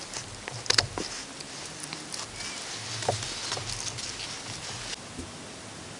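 Small metal clicks and light scrapes of disc brake pads and retaining pins being worked into a brake caliper by hand, with the sharpest click about a second in.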